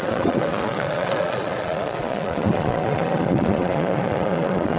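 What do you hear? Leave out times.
A golf cart driving on a paved road.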